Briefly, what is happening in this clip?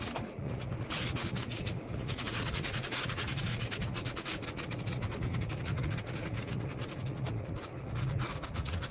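A rag being scrubbed over rough split-stone ledger tile to work in a freshly sprayed sealer.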